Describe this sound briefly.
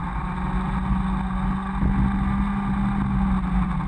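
Comer cadet kart's small two-stroke engine heard onboard.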